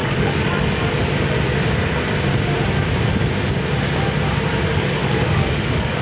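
Steady noise of wind buffeting the microphone on a moving ferry's open deck, over the low drone of the ship's engine.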